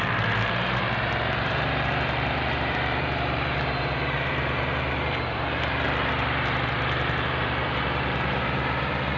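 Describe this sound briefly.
Diesel tractor engine running hard under load, pulling a trolley heavily loaded with sugarcane.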